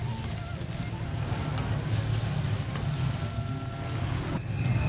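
Chopped garlic and goat meat sizzling in hot oil in a steel wok as a metal spatula stirs and scrapes, over a steady low rumble. Near the end the rumble grows louder and a steady high tone comes in.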